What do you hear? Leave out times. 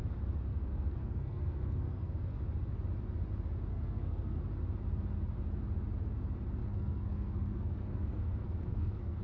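Car driving at highway speed: a steady low rumble of road and tyre noise.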